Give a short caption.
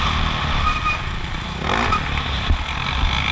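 Motocross bike engine at race pace, revving up and down as the throttle is worked around the track.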